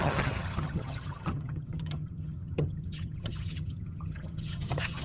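A boat motor starting up about one and a half seconds in, then running with a steady low hum. A brief rush of noise comes before it, and a few light knocks sound over it.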